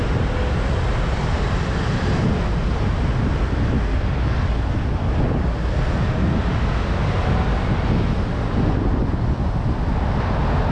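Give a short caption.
Steady road noise of a car driving through city traffic: a low, even rumble of tyres and traffic with wind on the microphone.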